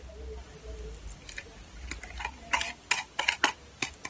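A spoon clicking and tapping against a small container as the scrub mixture is scooped out, a quick run of light clicks starting about two and a half seconds in, over a low steady room rumble.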